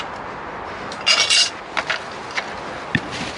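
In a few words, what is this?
camp stove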